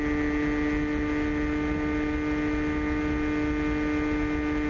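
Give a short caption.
The brushless motor and pusher propeller of a TBS Caipirinha flying wing, heard from its onboard camera as a loud, steady, high drone over low wind noise.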